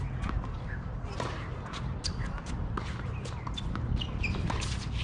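A tennis rally on a hard court: sharp pops of racquets striking the ball, the loudest about a second in and again near the end, with fainter knocks of ball bounces between. A low steady rumble runs underneath.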